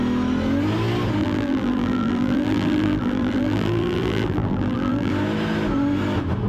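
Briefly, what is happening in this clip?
Turbocharged Toyota GR Supra drift car's engine revving hard.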